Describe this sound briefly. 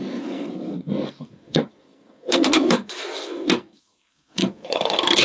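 Small neodymium magnet balls clicking sharply as they snap onto one another, between stretches of rattling and scraping as clusters of balls are shifted and slid on a hard table.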